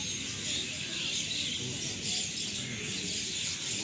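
Birds chirping, with small scattered calls over a steady high hiss.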